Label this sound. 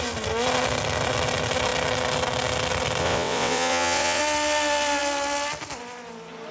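car engine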